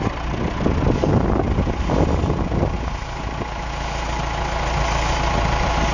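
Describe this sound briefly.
Ford 6710 tractor's four-cylinder diesel engine running steadily as the tractor is driven around.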